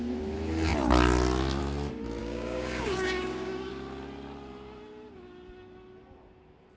750cc+ qualifying plus some commentary ... Ian Watson Spring Cup ... Olivers Mount ... Scarborough ... open lavalier mics either side of a furry table tennis bat used as a baffle ... grey breezy day ...
Scarborough, UK, 15 April 2012, 11:50